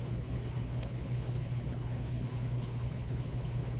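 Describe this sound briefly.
A machine's steady low hum, with a few faint clicks.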